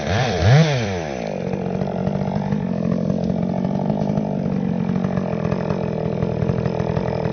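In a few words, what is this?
chainsaw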